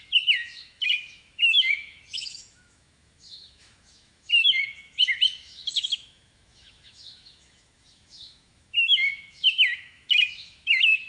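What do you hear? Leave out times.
American robin singing.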